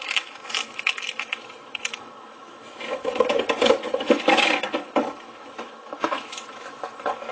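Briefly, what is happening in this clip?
Plastic bag of flour crinkling and rustling in bursts as it is squeezed and shaken over cubes of pork, over a steady hum.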